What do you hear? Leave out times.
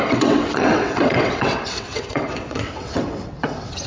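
Metal clanks, knocks and rattles as a red bolted drive-wheel plate of an Altoz TRX tracked mower is wrestled by hand into place inside the rubber track. The clatter comes in irregular bursts, with short lulls between them.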